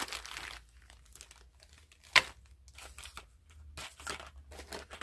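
Packaging being handled, crinkling and rustling in a run of short scrapes, with one sharp click about two seconds in.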